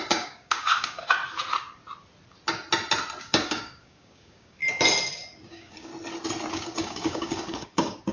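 A spoon scraping yogurt out of a plastic cup and tapping against a stainless steel mixing bowl of batter, making a run of small clicks and clinks, with one brighter ringing clink about halfway through.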